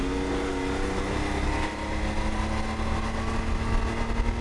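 Can-Am Maverick X3 DS Turbo side-by-side accelerating, its turbocharged three-cylinder engine held at a steady high pitch around 5100–5300 RPM while road speed climbs, with wind and road noise. Fitted with a PDrive primary clutch, it runs a lot quieter, with no clutch rattle at this speed.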